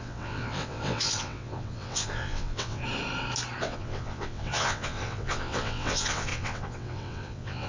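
Irregular clicks and smacks close to the microphone, the mouth and hand sounds of someone eating pig feet, over a steady low hum.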